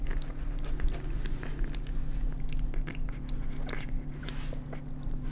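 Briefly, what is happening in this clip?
An English bulldog puppy chewing and smacking at a feeding syringe of milk-thinned meat pâté, a rapid irregular run of small wet clicks; it is chewing the syringe instead of sucking from it. A steady low hum runs underneath.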